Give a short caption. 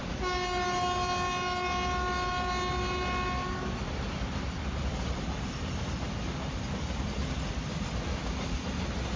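Container freight train rolling past at speed, its wagons rumbling and clattering steadily over the rail joints.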